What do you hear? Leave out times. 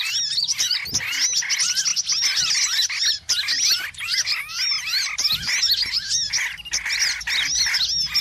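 Bird-lure call recording: a dense chorus of many small birds chirping and trilling over one another, without a break.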